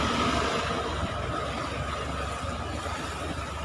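Car A/C blower fan running, its freshly replaced motor pushing air through the dash vents with a steady whine over the idling engine's low hum. The sound eases gradually quieter. The fan is working again after the old blower motor burnt out.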